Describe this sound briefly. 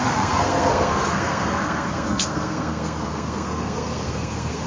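A passing motor vehicle.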